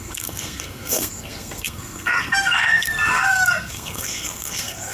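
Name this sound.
rooster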